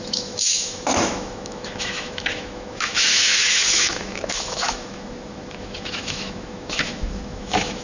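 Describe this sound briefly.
Hands handling a vinyl LP and its packaging.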